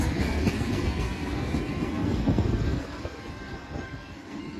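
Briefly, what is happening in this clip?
Freight train cars rolling past: a steady rumble of steel wheels on rail with clickety-clack over the rail joints.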